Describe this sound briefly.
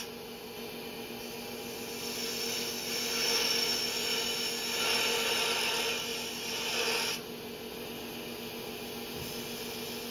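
Wood lathe running with a steady hum while a spindle gouge cuts a taper into the spinning wooden mallet handle.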